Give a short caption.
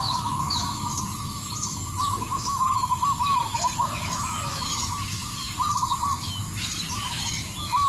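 Several birds chirping and calling among the trees, with many short high chirps and a lower warbling call, over a faint steady background hiss.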